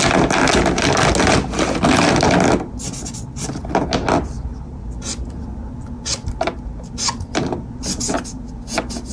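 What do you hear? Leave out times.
Art marker nib scratching and rubbing across paper in colouring strokes.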